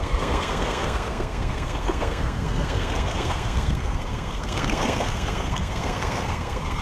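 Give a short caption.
Small sea waves washing over flat shoreline rocks, mixed with wind on the microphone.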